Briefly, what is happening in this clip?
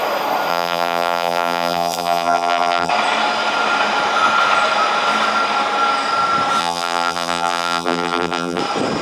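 Passenger train climbing a ghat gradient, pushed at the rear by two banker locomotives.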